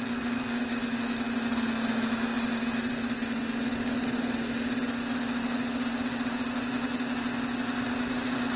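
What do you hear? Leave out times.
TBS Discovery-style quadcopter's electric motors and propellers running in flight, a steady hum heard through the onboard keychain camera's microphone.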